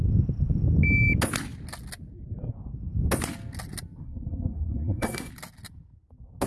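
A shot timer beeps briefly, then a Winchester 1897 pump-action shotgun fires four shots about two seconds apart, the time between them spent working the slide. Each shot is followed closely by a shorter, fainter sharp sound.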